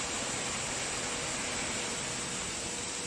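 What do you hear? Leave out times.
Maize cleaning, peeling and grits milling machinery running: a steady mechanical whirr with a constant hum.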